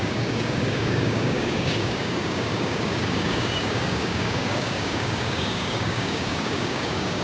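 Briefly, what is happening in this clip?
The Swat River in flood: a steady, unbroken rush of fast, muddy floodwater.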